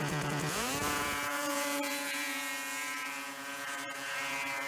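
Race snowmobile engine launching at full throttle. After a choppy, blipping idle it revs sharply up in pitch just under a second in, then holds steady at high revs as the sled pulls away up the drag hill.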